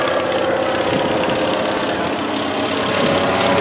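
Antonov An-2 biplane's nine-cylinder radial engine and propeller droning steadily as it passes overhead, growing a little louder near the end.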